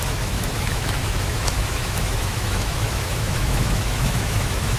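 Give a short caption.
Steady heavy rain.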